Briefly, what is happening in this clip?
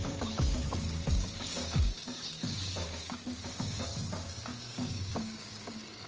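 Beef steak sizzling in beef tallow in a small cast-iron plate on a single gas burner, a steady frying hiss.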